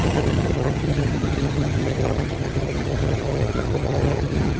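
Pickup truck driving past close by, its engine and tyres loudest at the start and fading within about a second, leaving a steady low rumble of street traffic.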